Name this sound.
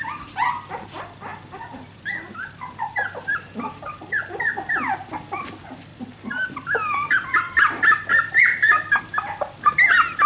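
puppy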